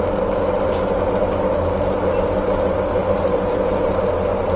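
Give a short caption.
Monarch engine lathe taking a heavy roughing cut in a steel bar (taken for 1018 cold-rolled) with a carbide LNMX insert under flood coolant.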